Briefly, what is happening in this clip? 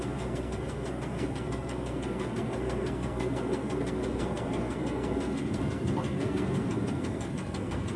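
Rebuilt Y1 railcar with Volvo bus engines and Allison transmission, heard from the driver's cab.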